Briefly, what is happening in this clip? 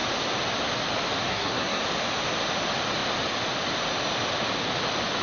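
Waterfall rushing as water pours down over a wide rock terrace: a steady, even roar of falling water that does not change.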